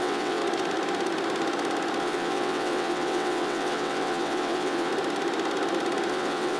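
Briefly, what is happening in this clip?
Steady mechanical whirring of a small machine running at a constant speed, with an unchanging pitch and level throughout.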